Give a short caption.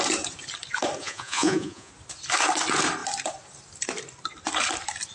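Lumps of dry clay dunked and crumbled by hand in a bucket of muddy water: irregular bursts of splashing and dripping mixed with gritty crumbling.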